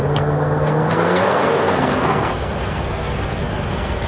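Snowmobile engines running. The pitch rises over the first second or so as one sled speeds up. Just past halfway the sound changes abruptly to a steadier engine note heard from aboard a snowmobile.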